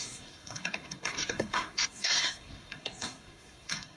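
Typing on a computer keyboard: a run of irregular keystroke clicks, the loudest about two seconds in.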